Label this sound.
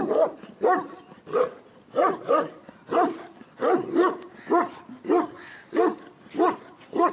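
dog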